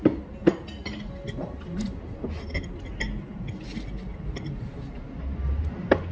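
A metal fork clinking against ceramic plates during a meal: two sharp clinks about half a second in, one near the end, and lighter taps between, over a low background hum.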